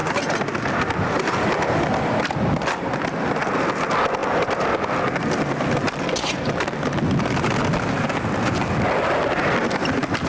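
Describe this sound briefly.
Skateboard wheels rolling on concrete, broken now and then by sharp pops, clacks and landings as skaters do tricks on ledges and curbs.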